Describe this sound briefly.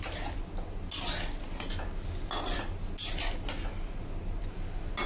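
A metal spoon stirring a vegetable curry in a black iron wok, with irregular clinks and scrapes against the pan, over a low steady hum.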